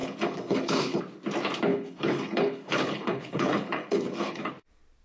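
Rapid clattering, knocking and scraping of metal parts being handled as the mower's drive shaft is worked loose and lifted out. It cuts off abruptly about four and a half seconds in.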